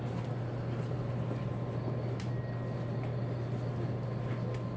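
JR Kyushu 813 series electric train running along the line, heard from inside the front car: a steady low hum over constant running noise, with a few sharp ticks.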